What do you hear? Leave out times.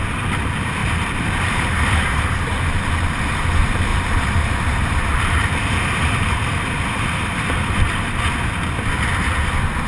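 Steady wind noise buffeting the microphone over a constant low rumble, as of a bicycle riding around the velodrome track.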